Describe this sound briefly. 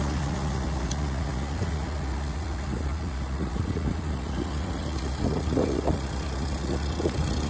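Eicher 551 tractor's three-cylinder diesel engine running steadily under load while it pulls a rotavator through flooded paddy mud.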